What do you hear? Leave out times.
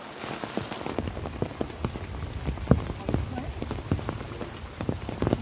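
Heavy rain falling on flooded rice paddies and vegetation: a steady hiss of rain with many sharp, close drop taps.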